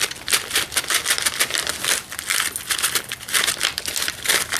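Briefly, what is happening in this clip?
Clear plastic bag of roller bearings crinkling and rustling as it is handled and worked open.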